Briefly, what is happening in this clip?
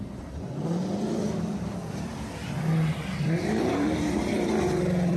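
Car engines revving hard again and again as cars are drifted, the pitch climbing and falling with each blip of the throttle.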